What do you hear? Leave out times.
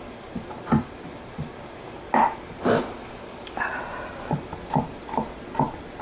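A santoku-style knife chopping garlic cloves on a plastic cutting board, making irregular sharp knocks of the blade on the board.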